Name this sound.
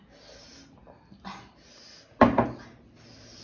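person eating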